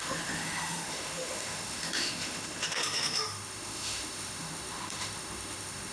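Steel slotted skimmer clinking and scraping against an iron kadai while fried raisins are lifted out of hot oil: a few light clinks, the busiest about two and a half seconds in.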